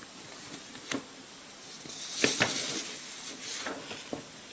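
Paper flashcards being handled: a few faint taps, then a paper rustle lasting about a second, about two seconds in.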